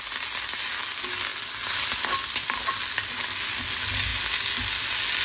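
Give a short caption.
Sliced onion and green bell pepper sizzling in oil in a cast-iron skillet, stirred with a spatula. There is a steady sizzle.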